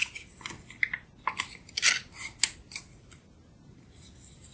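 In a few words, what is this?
paper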